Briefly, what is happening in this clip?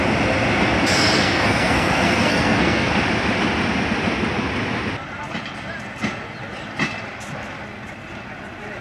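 Train passing close by: a dense rumble of locomotive and wheels on rails builds up and peaks mid-way.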